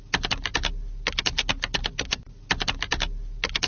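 Computer keyboard typing: rapid key clicks, about eight a second, in three runs broken by short pauses about a second in and near two and a half seconds.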